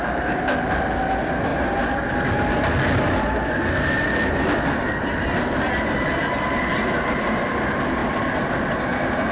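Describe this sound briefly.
Madrid Metro train heard from inside the carriage as it pulls away from a station into the tunnel: a steady loud running rumble, with the traction motors' whine slowly rising in pitch as the train picks up speed.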